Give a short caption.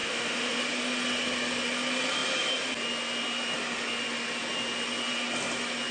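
Electric hand mixer running with a steady whine as its beaters mix cookie batter of butter, sugar and egg.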